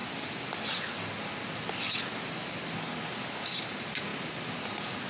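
A spoon stirring and scraping sliced mushrooms and masala in a camping cook pot: several short scratchy scrapes with a few light knocks of the spoon against the pot. A steady rushing noise runs underneath.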